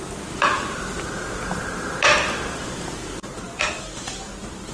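Thick chocolate cake batter being poured from a bowl into an aluminium cake tin, with three sharp clinks of kitchenware about a second and a half apart.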